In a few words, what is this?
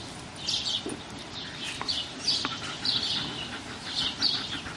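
bird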